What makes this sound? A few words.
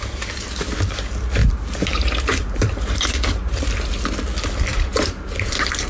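slime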